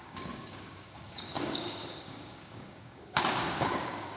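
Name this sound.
badminton racket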